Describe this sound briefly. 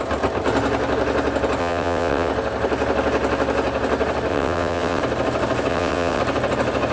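Computerized sewing machine top-stitching through layers of denim.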